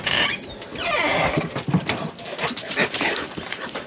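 Dogs whining and yelping excitedly as they run, mixed with many short clicks and scuffs.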